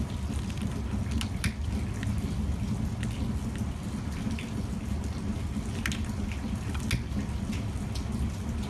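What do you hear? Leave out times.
A steady low hiss.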